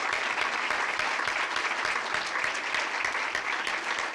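Audience applauding steadily, with a few sharper individual claps standing out at about three a second.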